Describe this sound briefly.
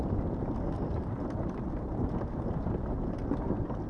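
Steady low rumble of wind buffeting the microphone together with a Hiboy S2 Pro electric scooter rolling over a rough park path, with scattered small knocks and rattles.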